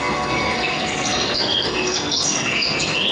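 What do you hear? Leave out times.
Woodland birds singing: a dense run of quick, high chirps and warbled phrases over a steady background hiss of the wet forest.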